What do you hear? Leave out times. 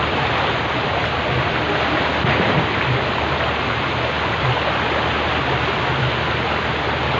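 Steady rushing of a shallow river flowing over stones.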